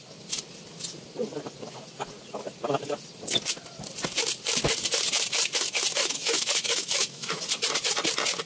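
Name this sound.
tin cans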